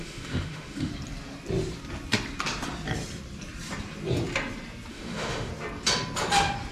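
Pigs grunting in their pens, with a few louder, sharper sounds near the end.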